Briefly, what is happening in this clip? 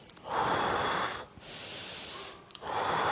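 A man breathing slowly and rhythmically in a yogic breathing exercise.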